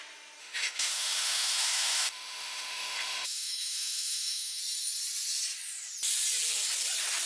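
A few light wooden knocks, then a handheld circular saw running and cutting through pine boards: the blade's rasp through the wood over the motor's whine. The sound changes abruptly several times.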